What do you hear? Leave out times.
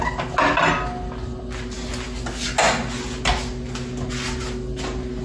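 Glass Pyrex baking dish scraping and knocking against the microwave's glass turntable as it is lifted out.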